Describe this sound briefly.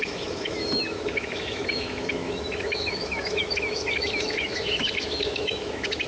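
Rock partridges calling.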